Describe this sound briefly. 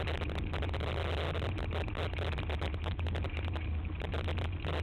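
Steady low rumble of wind and handling noise on a handlebar-mounted camera's microphone while a mountain bike is ridden, with the rough rattle of the bike over the dirt trail.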